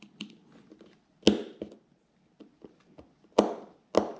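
Light clicks and three louder sharp knocks of a screwdriver and small reel parts handled on a hard work surface while baitcasting reel screws are put in and tightened.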